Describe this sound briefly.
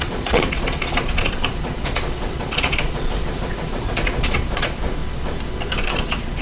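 Computer keyboard typing in short bursts of rapid key clicks with pauses between them.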